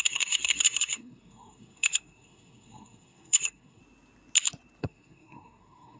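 Smartphone on-screen keyboard key-press clicks: a quick run of about a dozen clicks in just over a second, the auto-repeat of a held backspace erasing text, then three single taps spaced a second or so apart.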